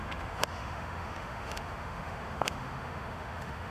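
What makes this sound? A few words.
book pages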